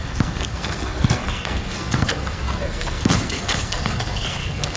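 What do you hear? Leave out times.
Basketball bouncing now and then on an outdoor concrete court.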